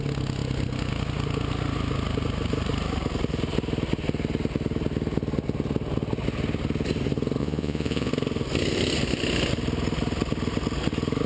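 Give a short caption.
Dirt bike engine running under the rider on a trail ride.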